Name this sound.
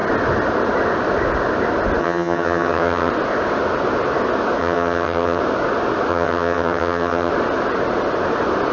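waterfall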